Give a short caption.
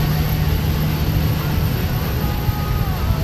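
Semi truck's turbocharged diesel engine running under way, heard from inside the cab.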